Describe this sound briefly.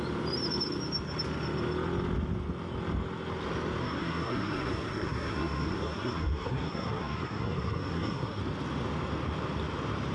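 Steady motorcycle riding noise in city traffic: engine, wind and road noise, with surrounding cars and jeepneys.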